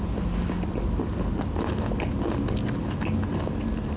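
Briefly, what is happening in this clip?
Close-miked chewing of a mouthful of Caesar salad, with crisp crunches scattered through.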